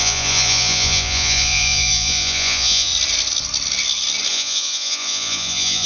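Jet JWBS-14DXPRO 14-inch bandsaw running, its stock blade cutting through a thick wooden block with a steady hiss.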